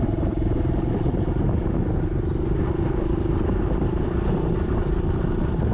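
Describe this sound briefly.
Trail motorcycle engine running while riding a dirt track.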